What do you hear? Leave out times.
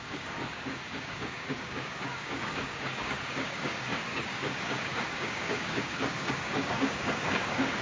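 Furness Railway No. 20, an 1863 Sharp, Stewart 0-4-0 steam locomotive, working a train with a steady, regular exhaust beat and steam hiss that grows louder as it approaches.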